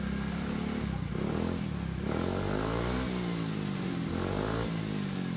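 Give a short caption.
Suzuki Address scooter's single-cylinder four-stroke engine revved up and down repeatedly through a new full-stainless aftermarket exhaust.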